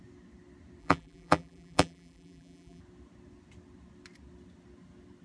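Small brass-headed hammer striking three times in quick succession while knocking watch parts apart, sharp taps about half a second apart, followed by a couple of faint clicks.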